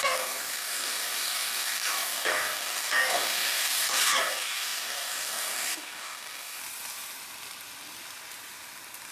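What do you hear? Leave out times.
Raw turkey meat sizzling loudly as it goes into hot sesame oil in a kadai.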